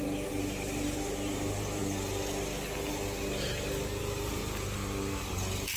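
A steady low hum runs throughout. Near the end, white tissue paper in a sneaker box crinkles loudly as it is pulled back from the shoes.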